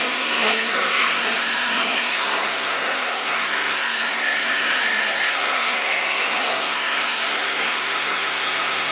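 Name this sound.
hair clippers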